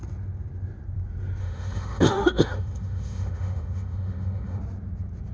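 A man coughs two or three times in quick succession, about two seconds in, over a steady low rumble.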